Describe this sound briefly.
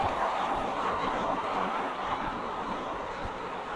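City street traffic: a car passing on the road beside the pavement.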